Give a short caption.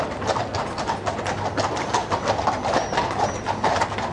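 Hooves of a team of Windsor Grey carriage horses clip-clopping on a paved road, a quick, irregular patter of many shod hooves.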